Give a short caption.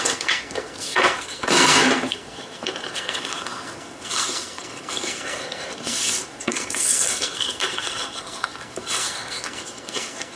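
Cardstock strips being scored on a grooved scoring board.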